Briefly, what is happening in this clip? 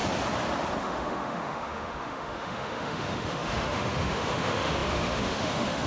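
Small waves breaking and washing up a pebble beach.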